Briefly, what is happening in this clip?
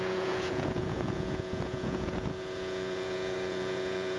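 Mariner 25 hp outboard motor running at a steady pitch, driving an inflatable boat.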